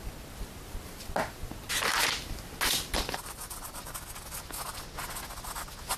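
Paper rustling from a spiral notebook as its page is moved to a fresh sheet: a sharp click about one and a half seconds in, then a few quick swishes. After that comes the faint scratching of a pen writing on the paper.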